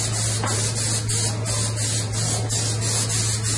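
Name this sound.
cloth rubbing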